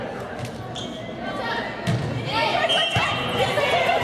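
Volleyball struck twice during a rally, once about two seconds in and again about a second later, echoing in a gymnasium amid players' and spectators' shouts.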